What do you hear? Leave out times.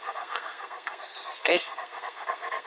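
A dog panting steadily right at the microphone, breathing fast through its open mouth.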